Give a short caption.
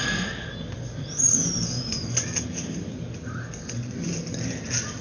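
Plastic KerPlunk sticks being pulled out of the game's tube and gathered by hand: faint scattered clicks, light rustling and small squeaks of plastic sliding.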